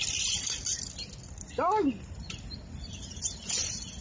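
Two short bursts of hissing, rustling noise, the first ending in a sharp click, with a man's drawn-out 'ah' between them.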